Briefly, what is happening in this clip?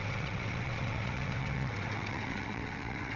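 Tractor-driven wheat thresher running steadily: the Ghazi 65 hp tractor's diesel engine turning the thresher, with a steady low hum under the noise of the threshing drum and fan.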